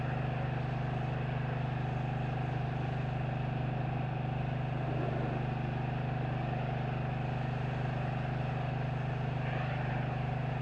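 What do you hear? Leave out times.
Engine-driven pressure washer running with a steady, unbroken drone while its wand sprays a jet of water against a semi truck.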